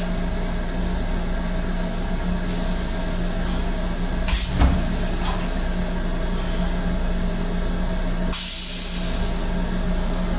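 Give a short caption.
Flush cycle of an LIRR M7 railcar's stainless-steel toilet. Several bursts of hissing spray.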